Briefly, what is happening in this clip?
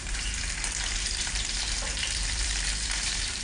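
Beef sausages frying in sunflower oil in a non-stick pan: a steady sizzling hiss with scattered small crackles as they are turned with tongs.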